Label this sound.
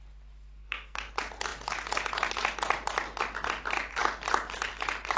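applause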